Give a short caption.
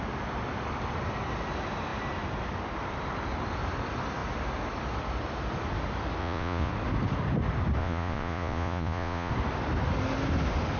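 Steady rush of multi-lane freeway traffic, tyres and engines of cars and trucks blending together.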